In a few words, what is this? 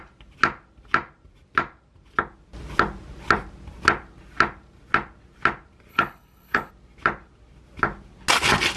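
knife chopping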